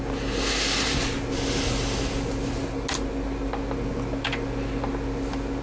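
Steady electrical hum from the computer with a short soft hiss about half a second in. Then come two sharp desk clicks about a second and a half apart, with a few fainter ticks, as from a keyboard or mouse.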